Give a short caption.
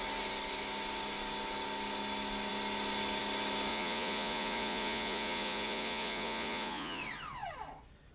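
Pressure washer running and spraying through a Harbor Freight foam cannon with its knob opened three quarters of a turn: a steady whine over the hiss of the foam spray.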